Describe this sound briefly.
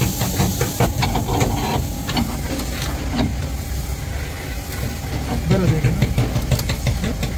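Metal hand tools clicking and clattering rapidly in quick irregular runs on a stripped steel truck cab, over a steady hiss.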